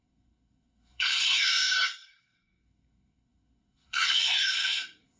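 Moluccan cockatoo screaming: two loud calls of about a second each, one about a second in and one about four seconds in, with silence between.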